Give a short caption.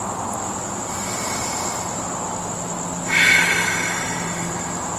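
Crickets trilling steadily on a high, even note, with three brief rasping noises.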